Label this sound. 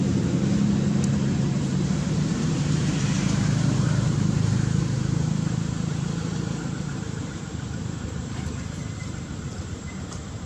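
engine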